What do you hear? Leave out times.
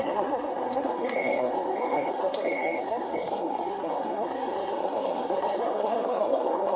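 RC scale wheel loader's hydraulic pump and motors whining, the pitch dipping and rising as it works, with a reversing beeper sounding in three short runs of beeps as it backs up.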